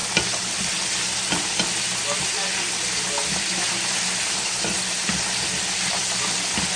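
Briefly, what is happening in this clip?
Shrimp sizzling as they sauté in butter in a nonstick skillet, stirred with a wooden spoon.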